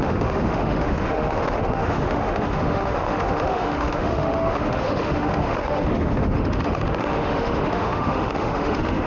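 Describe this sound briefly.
Wind buffeting the microphone of a moving bicycle, with steady tyre and road noise underneath and a few faint short squeaks.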